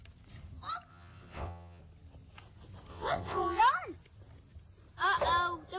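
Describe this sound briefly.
Small wood fire in the firebox of a stainless steel canner.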